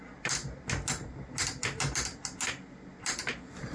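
Irregular run of sharp clicks, about a dozen, bunched over two seconds and then two more a little later: the controls of a DC bench power supply being pressed as it is switched back on.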